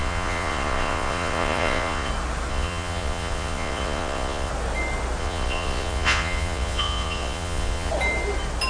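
Wind chimes ringing: scattered single clear notes at several different pitches, one after another, each dying away quickly, over a steady low hum. There is a sharp click about six seconds in.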